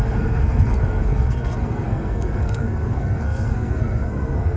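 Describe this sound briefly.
Car driving on an open road, its tyres and engine making a steady low rumble.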